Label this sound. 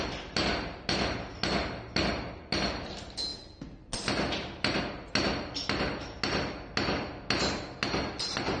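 hammer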